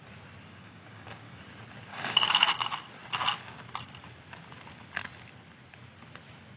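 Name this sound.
handling noise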